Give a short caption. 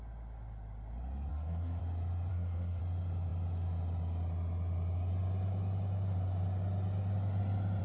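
Case Magnum 7240 Pro tractor's six-cylinder diesel engine running steadily under load while pulling a seed drill across a field.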